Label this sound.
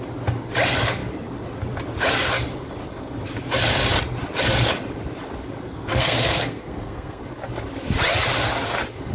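cordless drill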